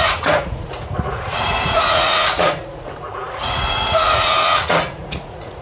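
Electric motor and hydraulic pump of a small 4–5 ton electric log splitter used as a forge press, whining in repeated presses of about a second each. Each press ends in a sharp click, three clicks about two seconds apart.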